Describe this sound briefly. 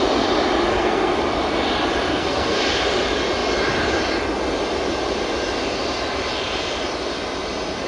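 Jet engines of a twin-engine widebody airliner, an Airbus A330, running loud on the runway.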